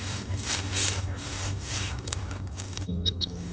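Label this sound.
pinpointer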